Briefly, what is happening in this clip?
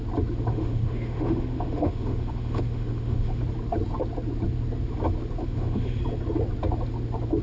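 A boat's motor humming steadily, with water lapping and slapping against the hull in many small irregular splashes.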